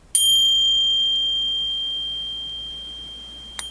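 A high-pitched bell chime struck once, its clear tone ringing on and slowly fading away. A second, much softer ding comes near the end.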